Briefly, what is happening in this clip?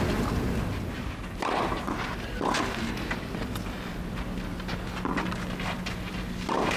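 Tennis ball on a clay court.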